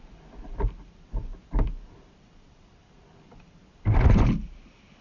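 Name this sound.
camera rig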